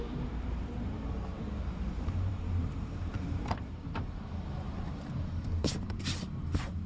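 Steady low rumble of a car, with a few sharp clicks and knocks about three and a half seconds in and again near the end.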